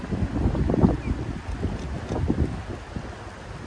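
Wind gusting across the microphone, an uneven low buffeting rumble that is strongest in the first half and eases off toward the end.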